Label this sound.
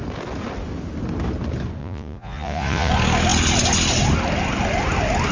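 explosion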